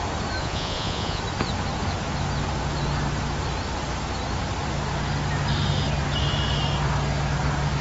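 Songbirds chirping and trilling faintly: a run of short high chirps, with buzzy trills about a second in and again around six seconds in, over a steady low hum.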